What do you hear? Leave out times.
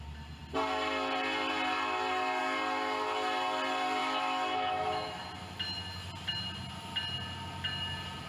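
Norfolk Southern diesel freight locomotives sounding the air horn for a grade crossing: one long blast.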